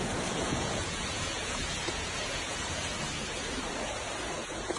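Steady rushing wash of muddy floodwater pouring down a street in a flash flood, easing a little near the end.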